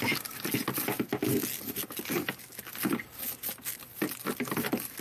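Flexible ribbed plastic vacuum hose being handled and wrapped around a Makita cordless wet/dry vac's plastic body, giving irregular rustles and scrapes with scattered light knocks and clicks.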